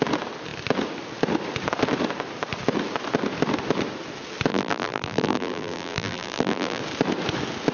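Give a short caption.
Fireworks display: a dense, continuous barrage of bangs and crackling from shells and comets firing and bursting, with no pause.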